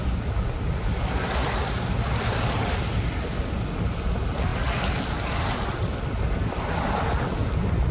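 Wind buffeting the phone's microphone: a steady low rumble with irregular swells of hiss every second or two.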